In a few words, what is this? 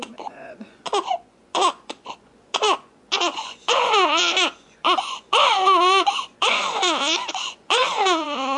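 baby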